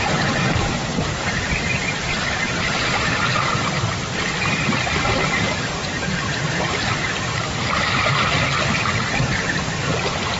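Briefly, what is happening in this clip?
Abu Garcia Soron STX 40 spinning reel whirring faintly in repeated bouts as line is wound in, over a low wash of water.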